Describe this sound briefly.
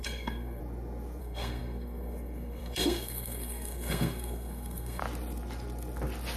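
Clinks and knocks of a glass pan lid and a nonstick fry pan.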